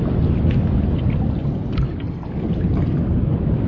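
Steady low rumble of wind on the microphone and surf, with scattered small clicks and splashes of water in a shallow rock pool.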